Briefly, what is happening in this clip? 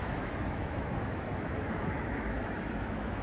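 Steady rumble and hiss of passing vehicles.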